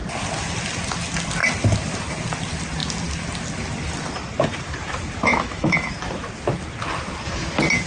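Filled glass jars clinking against each other and knocking on a wooden tray and table, a few sharp clinks with a brief ring, the loudest near the end.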